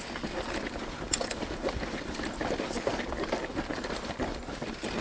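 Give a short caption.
Mountain bike rolling over a rough trail: steady tyre noise with dense rattling and knocking from the bike, and wind buffeting the microphone.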